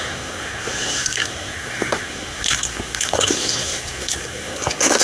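Close-miked eating sounds: a mouthful of rice and fish curry being chewed, with sharp wet clicks and smacks at irregular intervals and a short louder rustle near the end.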